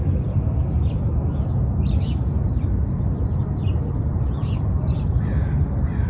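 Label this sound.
bird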